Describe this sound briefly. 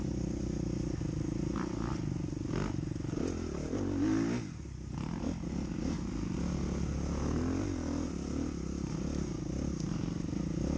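Dirt bike engine running as it is ridden over rough ground, revs rising and falling with the throttle, with rattling from the bike.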